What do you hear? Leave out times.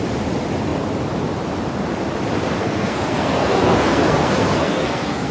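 Storm surf.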